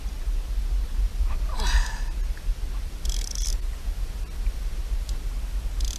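Steady low rumble of wind on the camera's microphone, with short hissing bursts about two seconds, three and a half seconds and six seconds in.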